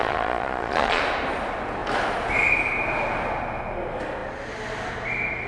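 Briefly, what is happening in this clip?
Ice hockey play in an indoor rink: sharp knocks of sticks, puck and players against the boards, and skates on the ice.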